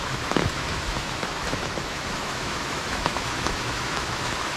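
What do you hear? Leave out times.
Steady rain falling, with many separate drops ticking over a constant hiss.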